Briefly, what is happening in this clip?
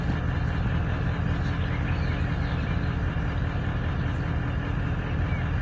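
Vehicle engine idling steadily: a low, even hum, with a few faint short chirps above it.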